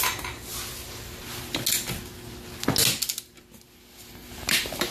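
Sharp metallic clicks and clinks from hand tools on the engine-guard bolts as they are tightened with a torque wrench, four separate clicks spaced a second or more apart.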